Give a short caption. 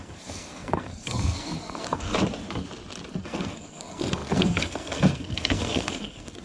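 Irregular knocks, clicks and rustles of handling in a boat while a hook is worked out of a smallmouth bass's jaw.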